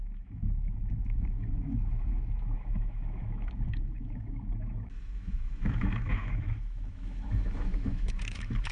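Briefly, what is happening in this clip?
Wind buffeting the microphone of a camera mounted on a Musto Skiff sailing dinghy, with water rushing past the hull. Several loud bursts of spray and splashing.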